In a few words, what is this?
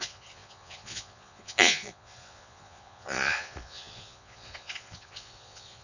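human voice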